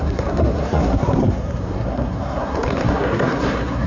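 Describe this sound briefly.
Skateboard wheels rolling on concrete with wind buffeting the phone microphone, marked by a few sharp clicks and knocks.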